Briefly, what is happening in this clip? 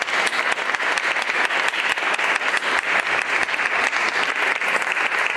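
Audience applauding steadily with many hands clapping at once.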